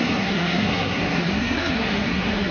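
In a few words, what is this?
diesel locomotive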